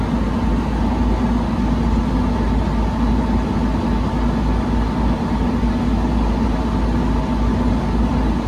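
Steady machine hum with a low rumble and a light hiss, unchanging throughout.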